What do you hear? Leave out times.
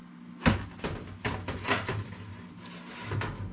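Galvanized sheet-metal duct pipe being worked apart at a joint: scattered metal knocks and clicks.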